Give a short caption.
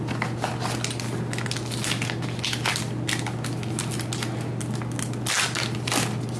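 Wrapper of a trading card pack crinkling and being torn open by hand: a run of short crackles.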